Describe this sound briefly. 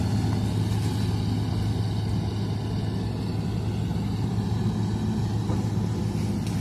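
Hitachi hydraulic excavator's diesel engine running with a steady low hum as the machine crawls on its tracks and works its boom and bucket.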